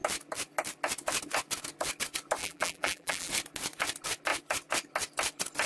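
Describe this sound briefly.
Misen chef's knife chopping an onion on a cutting board.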